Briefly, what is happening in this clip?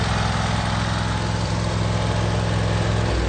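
Briggs & Stratton 24 hp twin-cylinder engine of a Craftsman YT4000 yard tractor running steadily during a test run to check for oil leaking at the filter after an oil change.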